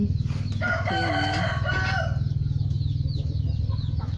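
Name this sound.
rooster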